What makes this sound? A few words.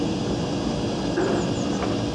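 ambient noise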